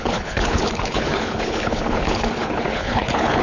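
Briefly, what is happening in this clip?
Mountain bike descending a dirt singletrack: knobbly tyres rolling over the trail as a steady rushing noise, with frequent knocks and rattles from the bike over bumps and roots.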